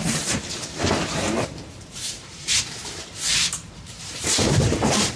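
Cardboard boxes and their plastic wrapping being handled: a string of separate rustles, scrapes and bumps about a second apart, the loudest about four and a half seconds in.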